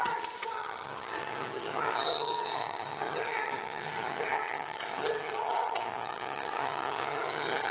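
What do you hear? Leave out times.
A basketball bouncing on a hardwood gym floor as players dribble, over a steady background of spectators' and players' voices echoing in a large hall.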